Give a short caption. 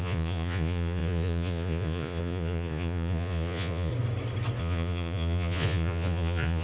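Loud, steady low electrical hum of a refrigerator's freezer running with its door open, with scattered light clicks.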